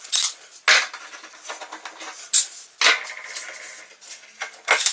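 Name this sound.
table saw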